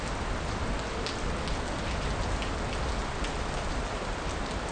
Rain at Gairal FRH, Corbett Tiger Reserve
From the March-April 2009 Corbett Tiger Reserve field trip. Light rain and thunder on the banks of the Ramganga river.
Uttarakhand, India, 3 April 2009, 07:05